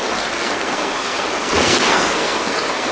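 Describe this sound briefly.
Oars of a rowing boat dipping and pulling through river water.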